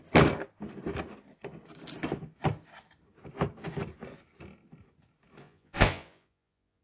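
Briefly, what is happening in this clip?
Handling noise from a cordless reciprocating saw and its battery pack being moved in a hard plastic carry case: irregular clicks, rattles and knocks, with a few louder thunks. The saw's motor does not run.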